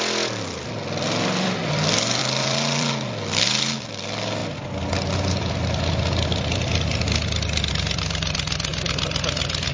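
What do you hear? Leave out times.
1965 Chevy C10 rat rod's 400 small-block V8 during a burnout.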